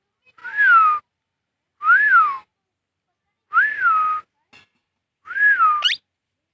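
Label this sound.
parrot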